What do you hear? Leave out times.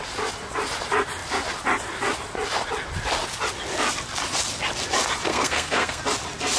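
German Shepherd Dog panting hard in rapid, even breaths, winded after playing fetch.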